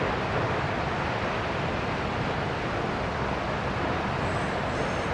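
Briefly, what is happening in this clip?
Senpiro Falls waterfall rushing in a steady, unbroken wash of water noise, with a few faint high chirps now and then.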